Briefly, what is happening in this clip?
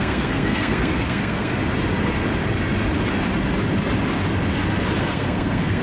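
Freight train cars rolling past at a grade crossing: a steady, loud rumble of steel wheels with rhythmic clickety-clack over the rail joints.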